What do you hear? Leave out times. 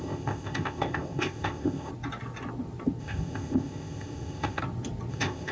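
Small mechanical clicks and ticks, irregularly spaced, from the knife's display-box mechanism as it lowers the knife into the box.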